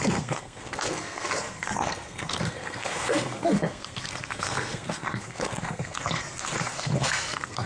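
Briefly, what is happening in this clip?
Pugs licking each other's faces: a continuous, irregular run of small wet smacking and clicking mouth noises.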